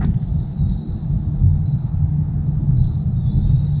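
Crickets chirring steadily in a woodland, with a steady low rumble underneath.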